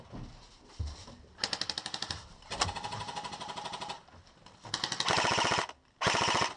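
Airsoft electric guns (AEGs) firing several full-auto bursts of rapid clicking shots, with the two loudest bursts a little past the middle.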